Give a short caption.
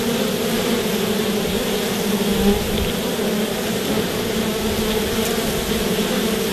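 Honey bees buzzing at a hive entrance.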